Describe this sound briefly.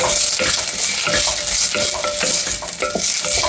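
Chopped potato and cauliflower pieces dropped into an amber glass pot, knocking and clinking against the glass with short ringing tones. A steady sizzle comes from the hot pot underneath.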